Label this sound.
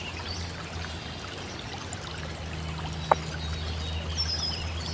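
water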